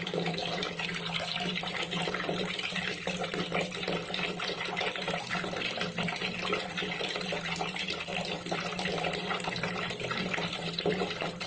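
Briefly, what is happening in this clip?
A stream of water pouring from a tap into a container already full of water, splashing steadily.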